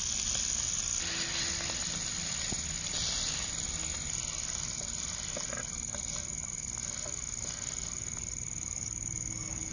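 Crickets trilling steadily in a high, fast-pulsing drone, which grows louder about four seconds in.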